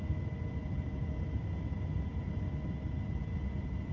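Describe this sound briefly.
Helicopter in flight heard from inside the cabin: a loud, steady low rumble with a thin steady whine above it.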